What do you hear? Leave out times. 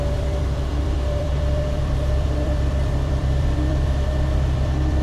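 An MCW Metrobus double-decker's diesel engine running under way, heard from inside the lower saloon.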